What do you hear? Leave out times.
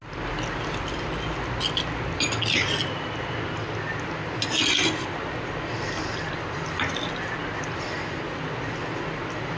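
Goat brain curry simmering in a clay pot: a steady hiss of bubbling with a few sharp pops or clicks now and then.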